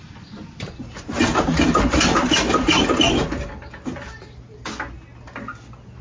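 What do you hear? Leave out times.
Metal clattering and scraping of a floor jack and a VW Beetle engine as the engine is worked out of the car.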